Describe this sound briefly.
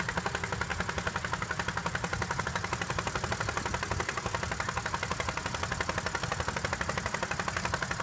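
Small walk-behind garden tractor's engine running steadily under load as it pulls a plough through the soil, a rapid, even chugging of firing pulses.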